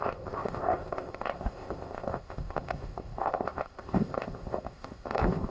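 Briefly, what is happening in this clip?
Foil-and-plastic wrapper crinkling and crackling as it is peeled open and handled, in quick irregular bursts.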